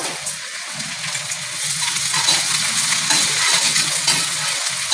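Minced garlic sizzling in hot oil in a stainless steel wok, stirred with a metal turner that scrapes and clicks against the pan. The sizzle grows louder about two seconds in.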